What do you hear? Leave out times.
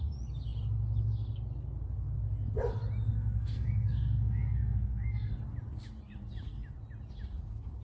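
Birds chirping and singing in short repeated notes.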